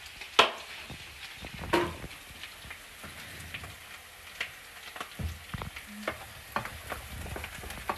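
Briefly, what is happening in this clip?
Chopped onion frying in oil in a nonstick pan, stirred with a wooden spatula that scrapes and clicks against the pan.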